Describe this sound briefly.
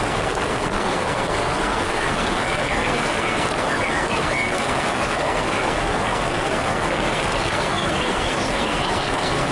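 Steady rushing of fast mountain water, with a few faint short bird chirps now and then.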